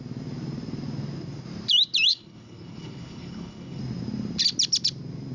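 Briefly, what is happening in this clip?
Songbird tutor recording of the kind used to train caged magpie-robins.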